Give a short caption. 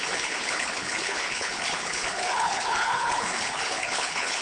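Audience applauding, steady and sustained, with voices calling out over it.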